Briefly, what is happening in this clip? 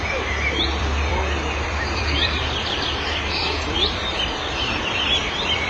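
Northern lapwings giving alarm calls, many short chirps and rising notes overlapping with no break.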